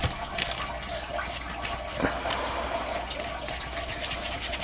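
Fingertip rubbing gesso into a paper-covered chipboard tag: quick, rhythmic rubbing strokes on the paper, with a few sharp taps and clicks from handling in the first couple of seconds.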